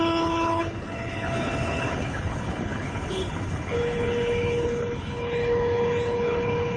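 Vehicle horns honking over steady street traffic noise: a short, loud honk right away, then a long held horn from about four seconds in.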